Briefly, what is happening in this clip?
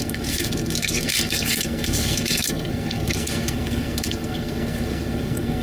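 Low, steady engine hum.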